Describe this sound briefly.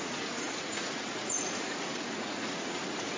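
Steady rain falling on dense tropical foliage.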